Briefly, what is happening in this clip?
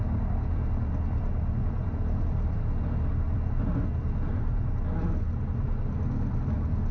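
Lycoming IO-360-M1A four-cylinder engine and propeller of a 2006 Diamond DA40 XLT, running steadily, heard from inside the cockpit.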